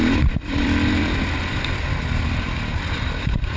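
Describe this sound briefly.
Enduro motorcycle engine running under throttle on a rough dirt trail, with wind rush and rattling from the bumpy ride.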